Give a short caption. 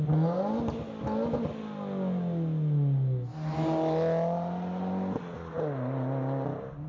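2018 Subaru WRX's turbocharged FA20 flat-four, fitted with an Invidia R400 cat-back exhaust, being revved over and over.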